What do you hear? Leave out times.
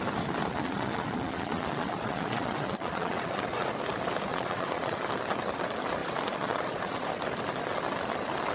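Muddy floodwater of a swollen river rushing across flooded land, with rain falling: a steady, even rushing hiss.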